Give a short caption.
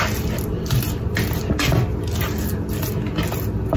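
A fork stirring and mashing a thick mixture of chopped ham, pickle and cream cheese in a bowl: soft scraping strokes, with a few sharp clicks of the fork against the bowl.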